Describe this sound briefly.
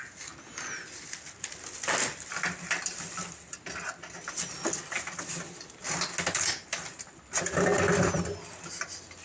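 Dry twigs and sticks snapping and clattering as they are broken by hand and dropped into a metal bucket as stove kindling: scattered sharp snaps and knocks.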